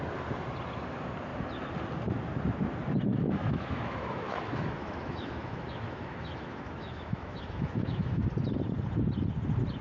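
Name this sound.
train horn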